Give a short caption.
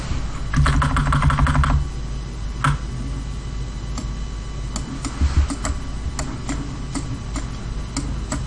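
Computer keyboard and mouse clicks.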